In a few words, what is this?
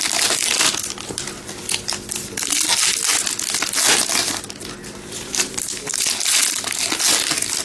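card pack wrapper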